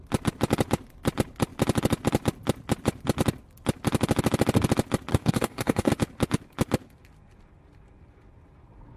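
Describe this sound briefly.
Planet Eclipse Etha 2 paintball marker firing: a single shot.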